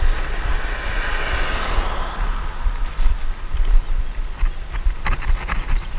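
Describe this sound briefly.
Wind rumbling on the microphone of a camera mounted on a city bicycle as it is ridden, with road noise and a few light rattles from the bike.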